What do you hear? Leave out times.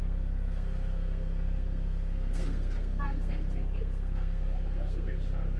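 Mini excavator's diesel engine idling steadily.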